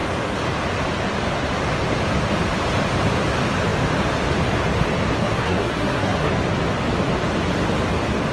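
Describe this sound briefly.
Ocean surf, waves breaking and washing up the beach in a steady rushing noise.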